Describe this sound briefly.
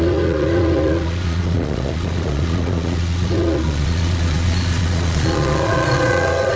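Norfolk Southern diesel freight locomotives approach and pass with the air horn sounding the grade-crossing signal: long, long, short, long, with a brief extra toot before the last long blast. A deep engine rumble grows louder as the locomotives close in.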